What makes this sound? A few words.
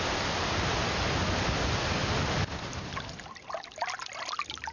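water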